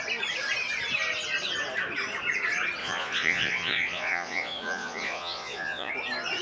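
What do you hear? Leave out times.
Several white-rumped shamas (murai batu) singing at once in a continuous, dense stream of rapid repeated notes, trills and whistles, with people's voices underneath.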